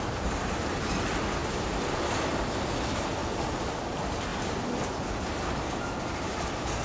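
Loaded ethanol tank cars of a freight train rolling steadily past, a constant noise of steel wheels running on the rails.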